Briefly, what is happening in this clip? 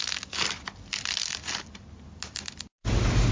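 Slime being squeezed, pressed and pulled by hand, giving irregular crackling and tearing sounds in short bursts. It moves through several slimes.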